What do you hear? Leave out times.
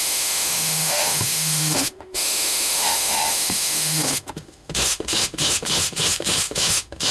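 Power drill with a 12 mm bit boring through the skins of a window frame profile.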